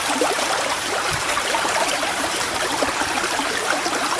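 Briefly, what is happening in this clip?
Distant Airbus A319's IAE V2500 jet engines at low power as the aircraft taxis and lines up on the runway, heard as a steady, even hiss.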